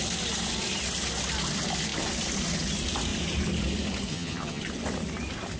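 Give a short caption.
Small waterfall trickling and splashing steadily down a rock face into a shallow pool.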